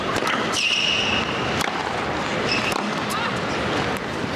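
Tennis ball struck by rackets and bouncing on a hard court during a rally: a string of sharp pops over the low murmur of a stadium crowd, the last near the end the loudest. A high steady tone sounds for about a second near the start.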